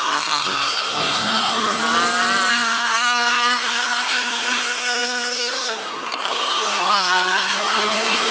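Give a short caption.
Small gas two-stroke engine of an RC speedboat running. Its pitch wavers up and down.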